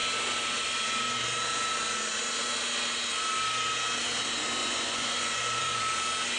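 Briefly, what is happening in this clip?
DeWalt rotary polisher running steadily with a foam pad pressed on a car's painted roof, with a steady motor whine and a hum that wavers slightly as the pad loads and unloads on the panel. The scuffing noise under the pad is overspray particles being worked off the paint.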